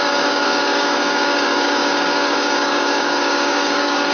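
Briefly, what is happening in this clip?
Small CNC milling machine chamfering an aluminium block with a chamfer bit: a steady spindle and motor whine over the cutting noise and a steady hiss from the mist-coolant nozzle.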